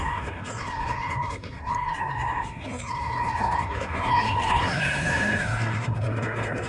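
Newborn Rottweiler puppies squeaking and whining, several at once, with thin high cries that overlap and bend in pitch.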